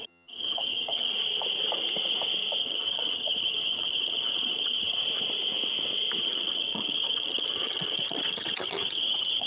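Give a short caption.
Night insect chorus: a steady, unbroken high trill held throughout.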